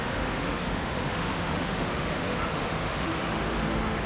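Steady, even rush of water from a river's rapids and falls over rock.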